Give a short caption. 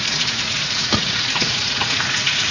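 Sliced ivy gourd (kovakkai) with onion and green chilli sizzling steadily in hot oil in a kadai.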